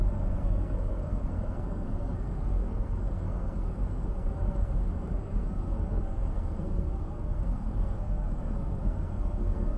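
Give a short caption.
A car driving on a city street, heard from inside the cabin.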